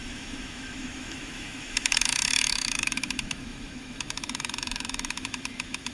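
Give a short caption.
Overhead surf reel's clicker ratchet buzzing as line is pulled off it, a fish running with the bait. The buzzing comes in several runs.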